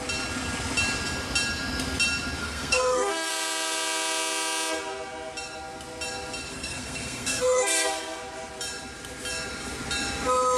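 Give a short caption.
Passenger train's diesel locomotive horn sounding a series of blasts for a grade crossing.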